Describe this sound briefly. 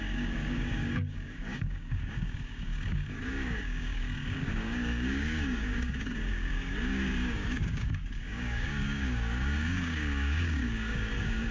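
Vehicle engine running on the move, its pitch wavering up and down with the throttle.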